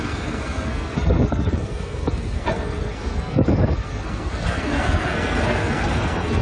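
Port crane's hoist machinery running with a low, steady rumble and a few clanks, as it slowly takes up the load of a full orange peel grab bucket.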